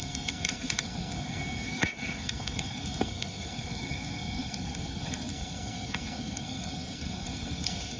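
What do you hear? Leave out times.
Firewood burning in an open fire, crackling steadily with sharp scattered pops.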